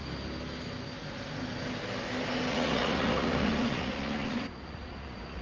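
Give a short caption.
A motor vehicle passing on the road.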